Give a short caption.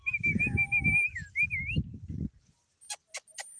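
Puppies whining and yipping.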